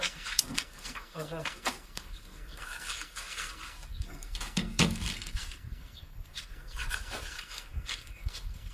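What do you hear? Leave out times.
Scattered sharp clicks, knocks and scrapes of a mason's trowel and blocks on the top course of a limestone block wall, with brief voices in the background.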